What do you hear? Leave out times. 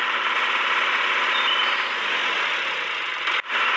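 Small electric hobby motor running steadily with a buzzing whir, driving a toy juicer through a rubber-band belt.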